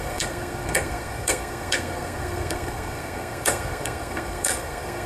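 Fingernail scraping and picking at corroded solder pads on a computer logic board, giving about ten short, sharp clicks at irregular intervals.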